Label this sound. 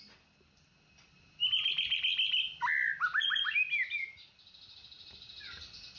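songbird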